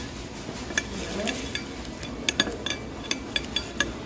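Metal fork and knife clinking and scraping against a ceramic plate while cutting through a fried rice ball, in a string of sharp irregular clicks.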